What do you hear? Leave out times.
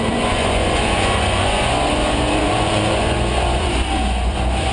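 1974 AMC Javelin AMX race car's V8 engine under racing load, heard from inside the stripped cabin, its revs climbing and dropping again and again as it is driven hard around the track.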